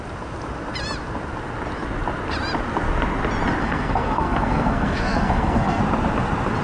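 A small bird chirping in short, quick falling notes, a few times over several seconds, over a steady outdoor background noise that swells about two seconds in.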